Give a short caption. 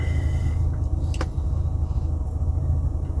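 Steady low rumble of a car cabin while the car sits running.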